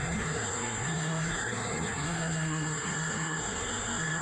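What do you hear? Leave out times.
Durafly Tundra RC plane's electric motor and propeller whining steadily in flight, heard from a camera on the fuselage with air rushing past.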